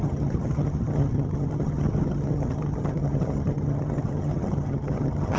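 Wind buffeting the microphone of a camera on a moving BMW R 1200 GS Adventure motorcycle, a steady loud rush, with the flat-twin boxer engine running at cruising speed underneath. A short hiss near the end.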